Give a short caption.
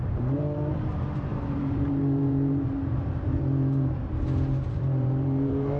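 Porsche 911 Turbo S twin-turbo flat-six engine, heard from inside the cabin, pulling hard up the hill climb.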